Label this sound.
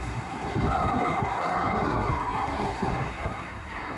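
fire truck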